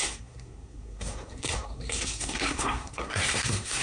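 Sheets of paper pattern being handled and slid over a cutting mat: a string of faint, irregular rustles and light taps, the loudest a little before the end.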